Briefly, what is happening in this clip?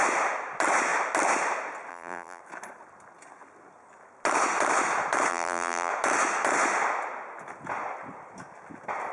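Revolver shots fired in quick strings of several rounds, each with a short ringing echo.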